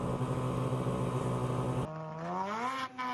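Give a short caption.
Snowmobile engine running hard at high revs as the sled skims across slushy open water.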